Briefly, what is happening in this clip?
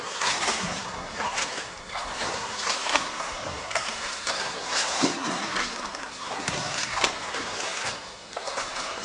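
People in waders wading through water over deep, thick silt: irregular splashing and sloshing with each heavy, labored step as boots are dragged free of the mud.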